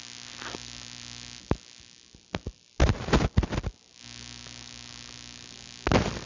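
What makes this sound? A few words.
electrical hum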